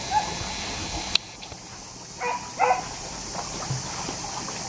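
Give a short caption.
Border collies in a pool.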